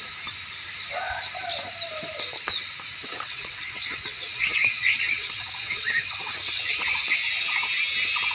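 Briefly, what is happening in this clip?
Farmyard chickens calling and clucking now and then, with short bird chirps over a steady high hiss.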